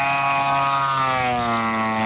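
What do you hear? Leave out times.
3W 70cc petrol engine and propeller of a 1/5-scale RC SBD Dauntless model running at speed on a low pass.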